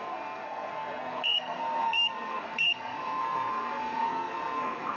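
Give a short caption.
Police escort sirens of a passing motorcade, several sounding at once.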